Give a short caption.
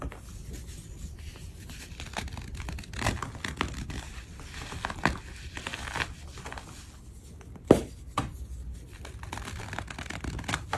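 Crisp, chalky powder blocks crushed and crumbled close to the microphone.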